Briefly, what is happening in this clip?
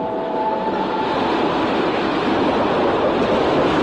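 Steady rushing of water churned up by a moving ferry's hull and wake, an even unbroken noise.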